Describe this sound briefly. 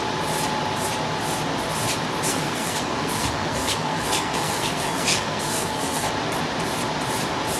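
Hands sliding and smoothing a sheet of paper on a tabletop: faint, irregular scuffs and light ticks, over a faint steady high hum.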